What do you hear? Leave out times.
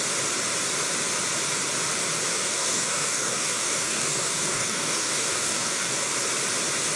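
Steady rush of shallow river rapids, water pouring white over rocks.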